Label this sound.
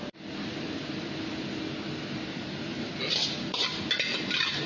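wok and plate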